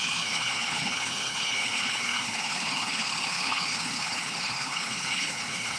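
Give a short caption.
Ryobi P251 18-volt brushless hammer drill running flat out under load, boring a hole into a wooden beam. A loud, steady high motor whine that drifts slightly lower in pitch as the bit sinks deeper.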